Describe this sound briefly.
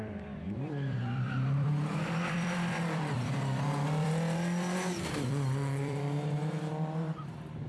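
Rally cars at full throttle on a tarmac sprint stage, engines revving up through the gears, the pitch climbing and dropping back at each gear change, several cars in turn.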